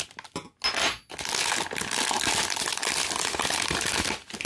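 Foil-lined plastic blind bag crinkling and crackling as hands handle it and tear it open, a dense run of irregular crinkles after a couple of short pauses in the first second.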